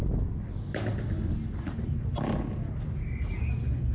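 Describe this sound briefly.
Padel ball knocks.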